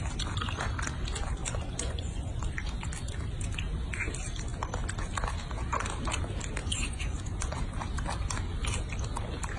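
A baby macaque biting and chewing a red fruit held in its hands: many small, irregular mouth clicks and smacks over a steady low hum.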